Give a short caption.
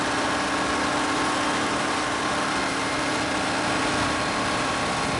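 Versatile D-100 articulated tractor's Ford diesel engine running steadily while it pulls the drag sled.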